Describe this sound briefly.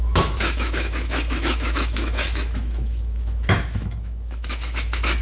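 Kitchen cooking sounds: a knife tapping through tomato onto a wooden chopping board.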